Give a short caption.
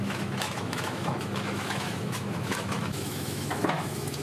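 Noodle-shop kitchen sounds in quick cuts: food sizzling and frying on the stove, with sharp clatters of utensils and a steady low hum.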